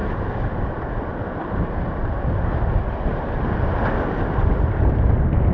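Loud wind buffeting the microphone over the rushing wash of breaking whitewater around the board.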